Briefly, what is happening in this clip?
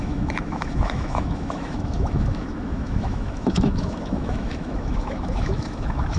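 Steady wind noise on the microphone, with a few small clicks and taps from hands handling a bait jar and hook.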